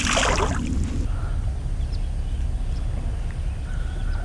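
A released largemouth bass splashing into the lake beside the boat: a sharp smack at the start, then splashing water that dies away within about a second.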